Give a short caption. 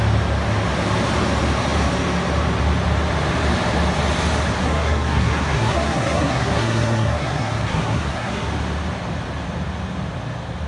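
KiHa 283 series diesel express train pulling out under full power: its diesel engines run loud and hard as the cars go by, with wheel and rail noise.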